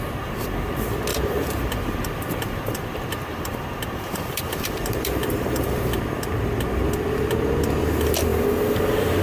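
Car engine and road noise heard from inside the cabin while driving, a steady low rumble that grows louder in the second half as the engine note rises with acceleration. Two short clicks break in, one early and one near the end.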